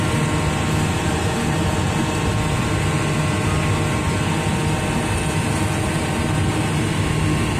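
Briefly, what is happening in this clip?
Fish cakes sizzling as they shallow-fry in hot oil in a pan, over a steady background hum.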